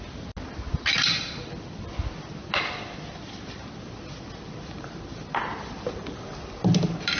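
Kitchenware being handled: about half a dozen separate clinks and knocks of dishes and utensils, a second or more apart, the loudest about half a second in.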